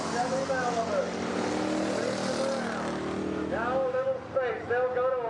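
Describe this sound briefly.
Thunder car stock-car engines running hard around a paved oval, a steady drone with voices talking over it.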